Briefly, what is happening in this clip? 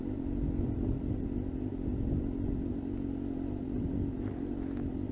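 Suzuki GSX-R motorcycle engine running at steady, low revs on the move, with no revving up or down.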